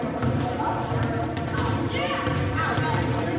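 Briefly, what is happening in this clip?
Many voices talking and calling out at once in a reverberant gymnasium, with scattered thuds of a volleyball being hit and bouncing on the wooden floor.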